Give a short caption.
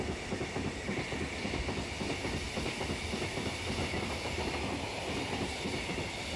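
A freight train of open gondola wagons rolling past close by: a steady, loud rolling noise of steel wheels on rail, thick with rapid wheel clatter, and a faint steady ring higher up.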